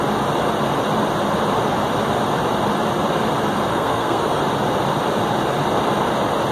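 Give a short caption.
Steady, even background hiss of room noise, unchanging throughout, with no distinct events.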